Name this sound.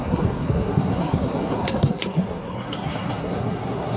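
football kick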